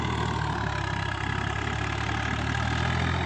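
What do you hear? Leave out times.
Diesel tractor engine running steadily under load while it drives a rotary tiller through flooded, muddy paddy ground, with a broad hiss over the engine hum.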